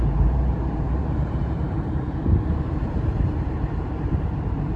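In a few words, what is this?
lorry engine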